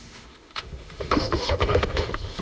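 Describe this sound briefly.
Plastic clicks and rustling as a furnace control board and its wiring harness are handled.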